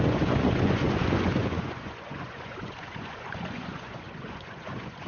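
Wind buffeting the microphone and water rushing and splashing along the hull of a Weta trimaran under sail. About two seconds in it drops to a quieter, steady hiss of wind and water.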